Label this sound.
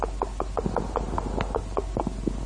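clicking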